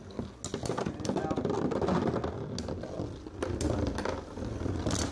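Two metal Beyblade spinning tops spinning and clashing in a plastic stadium, a fast, irregular rattle of clicks and knocks as they strike each other and the stadium walls.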